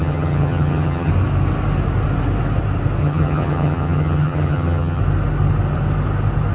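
A steady low mechanical hum with an even noise over it, with one brief light click right at the start.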